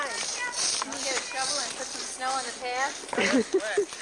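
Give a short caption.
Indistinct voices talking some way off, over a run of crisp crunching and scraping of snow under skis and boots.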